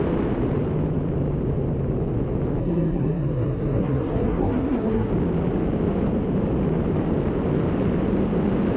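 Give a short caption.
Loud, steady wind rush buffeting the camera microphone in the airflow of a tandem paraglider in flight.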